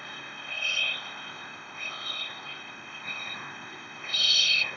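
Newborn kitten mewing: four short, high-pitched cries about a second apart, the last one the loudest.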